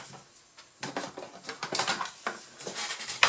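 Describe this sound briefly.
Light clicking and clattering of small hard tools and parts being handled on a workbench, with brief rustling between the clicks.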